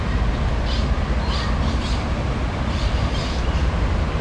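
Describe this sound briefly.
Steady rushing of a fast-flowing river, with a few short bird chirps scattered through.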